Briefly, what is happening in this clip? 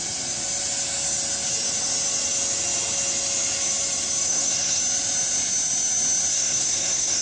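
Electric 450-size RC helicopter (CopterX 450 Black Angel) in flight: the steady high-pitched whine of its motor and gear drive over the hum of the spinning rotors, the tones wavering a little in pitch as it holds and shifts position.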